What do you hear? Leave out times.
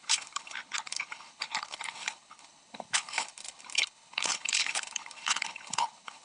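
Handling noise.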